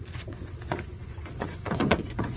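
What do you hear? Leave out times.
Irregular knocks, clicks and rustling from wiring being handled and routed inside a van, over a steady low rumble.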